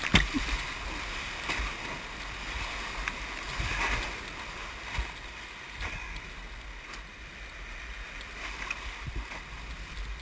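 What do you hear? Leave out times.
Whitewater rushing around an inflatable raft running a rapid, with water splashing over the bow and low thumps and knocks against the raft and camera.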